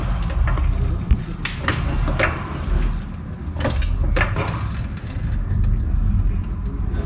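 Scattered light metallic clicks and knocks, with one sharper knock about a second in, over a low steady rumble, as a floor jack raises the rear suspension arm to seat the air spring against its mount.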